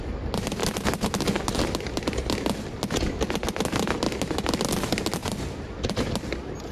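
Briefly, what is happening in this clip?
Aerial fireworks display going off: a dense, unbroken barrage of shell bursts, many sharp bangs and pops overlapping one after another.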